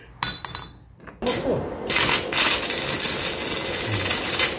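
Metal parts of a motorcycle's rear hub and sprocket carrier clink a few times as they are handled, then a steady hiss starts about a second in.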